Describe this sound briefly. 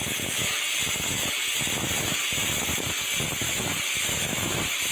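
Angle grinder with a diamond blade cutting a quartz countertop slab: a steady high whine that turns rough and grinding while the blade is in the cut.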